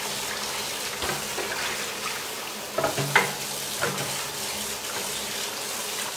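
Kitchen tap running into a metal colander in a stainless steel sink while hands rinse soft-shell crabs in it. A few light knocks and clatters come through, the loudest cluster about three seconds in.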